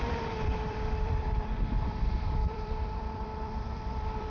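Pro Boat UL-19 RC hydroplane's brushless electric motor whining at high speed out on the water. It is one steady high tone that grows a little fainter in the second half, with wind thumping on the microphone.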